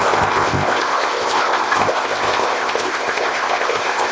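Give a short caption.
Mountain stream rushing steadily.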